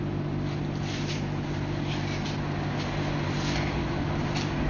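A steady low hum with a few faint rustles over it.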